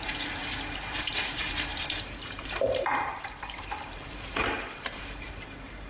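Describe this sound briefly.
Kitchen tap running steadily into a ceramic sink as small pumpkins are rinsed and rubbed by rubber-gloved hands.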